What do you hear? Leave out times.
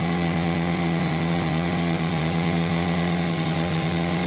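Honda four-stroke outboard motor running steadily at cruising speed, pushing a small boat along. A constant hum at one even pitch, with no change in speed.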